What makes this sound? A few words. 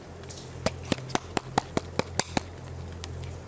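plastic container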